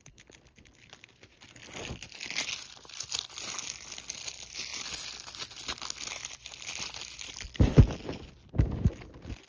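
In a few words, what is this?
packaging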